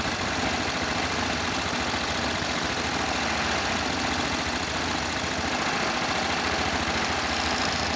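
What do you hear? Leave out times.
Quad bike (ATV) engine idling steadily.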